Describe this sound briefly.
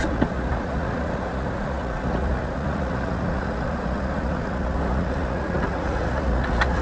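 Lorry's diesel engine running steadily, heard from inside the cab, with a few short knocks and clicks.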